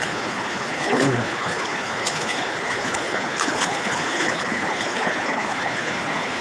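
Rain-swollen hill stream rushing steadily over stones and gravel.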